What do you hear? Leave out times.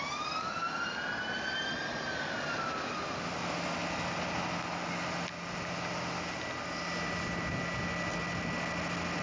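A single loud, sharp bang from the burning car transporter, typical of a tyre or fuel tank bursting in the fire, over a steady rushing noise of the blaze and the fire hoses.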